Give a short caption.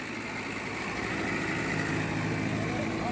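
A small car's engine running steadily while the car, stuck in deep mud, is being pushed.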